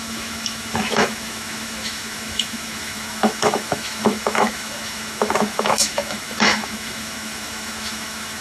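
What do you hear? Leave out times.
Irregular light taps and clicks of a cat's paw batting at the hard plastic nozzle of a humidifier.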